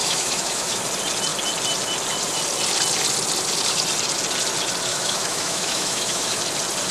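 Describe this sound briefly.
Kola urundai (meatballs) deep-frying in a pan of hot oil: a steady sizzle with fine crackling.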